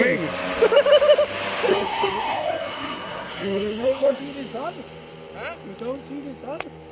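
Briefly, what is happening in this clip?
Voices talking over the steady low drone of a paramotor engine running on the ground.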